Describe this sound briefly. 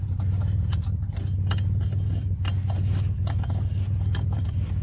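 Rusty lug nuts being spun off wheel studs by hand and a steel socket handled against them, giving many small metallic clicks and clinks.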